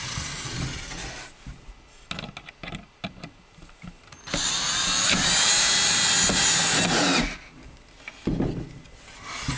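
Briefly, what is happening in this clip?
Cordless drill driving two screws, one after the other, through the tray arms into the wooden doll high chair.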